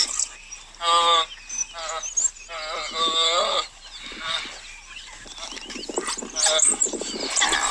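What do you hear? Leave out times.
A prey animal bleating in distress over and over, each call wavering in pitch, as African wild dogs feed on it.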